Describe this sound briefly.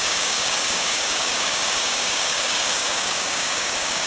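Waterfall pouring off a rock ledge into a plunge pool, running full after heavy rain: a steady, unbroken rush of falling water, strong in the high range with little low rumble.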